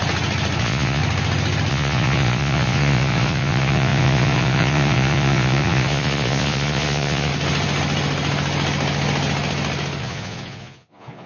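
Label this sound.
sawmill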